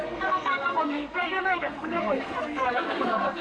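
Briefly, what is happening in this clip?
Chatter: several people talking over one another, with no pause.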